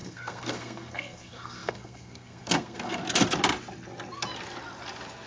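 VHS cassette pushed into a VCR: a cluster of clicks and clunks a little under three seconds in as the loading mechanism takes the tape in, over a low steady hum.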